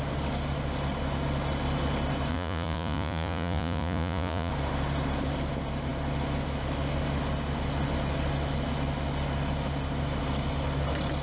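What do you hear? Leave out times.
A 1989 Ford L9000 truck's Cummins L10 10-litre inline-six turbo diesel idling steadily.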